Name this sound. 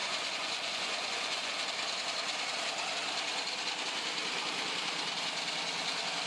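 engine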